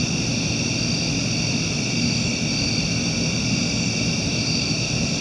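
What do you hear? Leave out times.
Steady night-time insect chorus, several high, even trilling bands that pulse slightly, over a steady low rumble.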